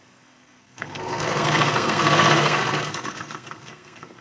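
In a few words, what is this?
sewing machine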